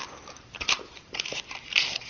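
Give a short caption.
A dog crunching and chewing peanut butter toast.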